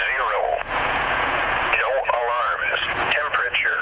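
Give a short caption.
Long freight train's tank cars and autorack cars rolling past, a steady rumble of wheels on rail with a faint high whine.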